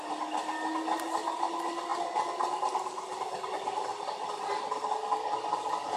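Odakyu 8000 series electric train accelerating: the traction motor and control equipment whine climbs steadily in pitch over the clatter and rumble of the moving car.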